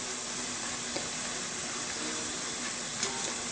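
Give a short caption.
Oil sizzling steadily as gulab jamun dough balls deep-fry.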